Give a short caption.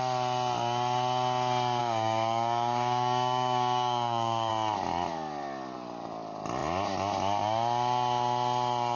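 Large Stihl two-stroke chainsaw cutting through a felled log at high revs under load.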